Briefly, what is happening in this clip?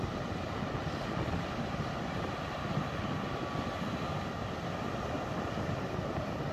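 Fendt 900-series tractor running steadily while its Horsch grain cart's auger unloads grain maize into a truck trailer, with a faint steady whine in the noise.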